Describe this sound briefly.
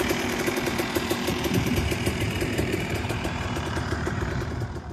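Motocross bike engine running steadily with a rapid, even firing beat.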